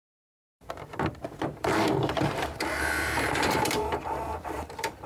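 Mechanical clicks and clunks from a tape player's transport with a short motor whir, starting about a second in, as its buttons are pressed and a tape is engaged.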